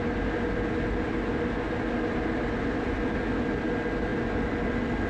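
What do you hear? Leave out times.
Crane engine running steadily while it holds a load on the hook.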